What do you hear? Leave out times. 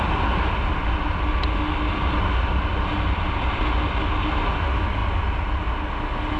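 Motorcycle running on the road.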